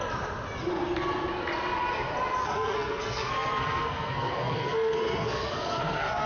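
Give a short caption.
A basketball being dribbled on a hardwood gym court, repeated bounces, with voices calling out across the hall.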